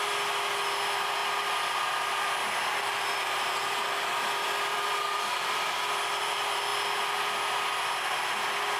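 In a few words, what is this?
CNC router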